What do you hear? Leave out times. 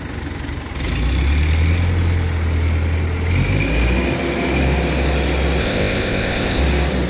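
Diesel engine of a pick-and-carry mobile crane running under load as it lifts and swings a machine.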